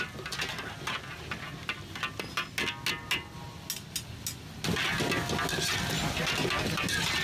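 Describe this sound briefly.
Metal spatula clinking and scraping against a karahi wok as meat karahi is stirred.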